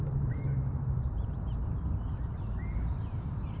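Low steady hum of a boat's electric trolling motor that cuts off about a second in, over a continuous low rumble, with a few faint bird chirps.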